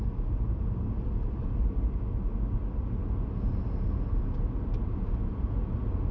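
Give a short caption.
Car driving at road speed, heard from inside: a steady low rumble of engine and tyre noise.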